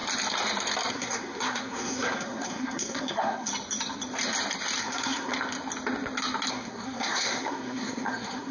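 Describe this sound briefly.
Plastic dog puzzle toy clicking and knocking irregularly as a pit bull puppy noses and pushes at its moving parts to get the treats out.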